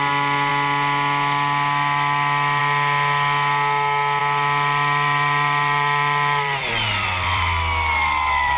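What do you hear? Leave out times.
RC model airplane's engine and propeller heard from onboard, running steadily at high throttle.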